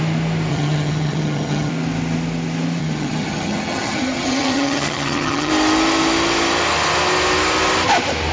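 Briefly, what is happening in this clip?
Nissan RB26DETT straight-six in an R32 Skyline GT-R, single-turbocharged and running with its air filter removed, making a full-throttle dyno pull.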